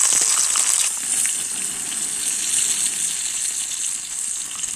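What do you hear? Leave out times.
Masala-coated fish fillets shallow-frying on a flat iron tawa, a steady high hissing sizzle.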